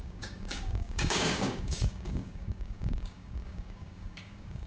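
Fabric shears snipping through cotton print fabric in a few quick, even cuts, then a louder rustle of fabric about one and a half seconds in, followed by sparse handling sounds, over a steady low hum.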